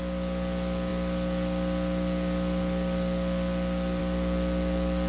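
Steady electrical mains hum with a stack of overtones and a faint hiss underneath, left bare when the race call cuts off abruptly at the start.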